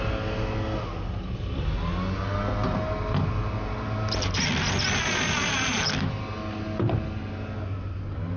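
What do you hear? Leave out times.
DeWalt cordless impact driver driving a mounting bolt for a truck tailgate spoiler, run in three spurts, its motor whine rising as each one starts.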